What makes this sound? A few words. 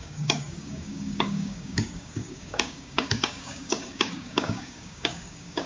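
mouse clicks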